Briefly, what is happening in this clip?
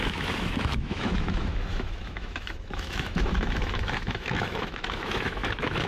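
Trash bags and boxes being rummaged through in a dumpster: continuous rustling and crinkling with frequent knocks, over a low rumble.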